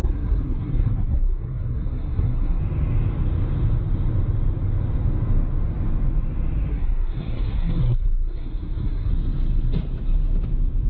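A car driving, with a steady low rumble of engine and road noise. A few brief knocks come near the end, and one short sharper sound just before it.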